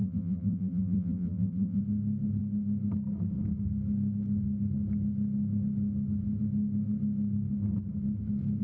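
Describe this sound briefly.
A speed boat's engines running flat out, a steady, unchanging drone.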